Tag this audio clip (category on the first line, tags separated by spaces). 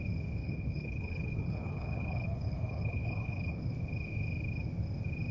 Soundscapes > Nature
Ambience Barking Crickets Dogs Farm Night Owl Portugal Rural Summer